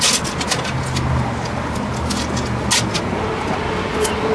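Adhesive Velcro's plastic backing film being peeled off and handled on a 3D-printed plastic holster: a handful of short, sharp crackles and rustles, the loudest about a third of a second in and again near three seconds.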